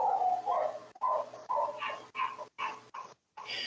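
A dog barking repeatedly, a quick string of short barks about two or three a second, faint and thin as if picked up by a participant's microphone on a video call.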